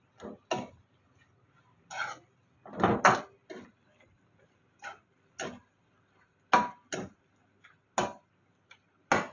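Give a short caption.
Cooking in a wok: chicken simmering in bubbling liquid.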